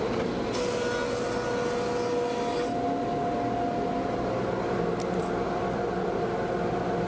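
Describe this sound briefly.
A combination jointer-planer running as a thickness planer, a steady machine hum.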